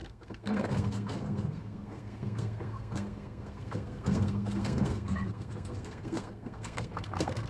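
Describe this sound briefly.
Water-mill gearing turning.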